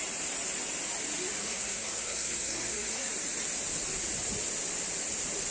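Steady rush of splashing water from a public fountain, with a steady high hiss over it.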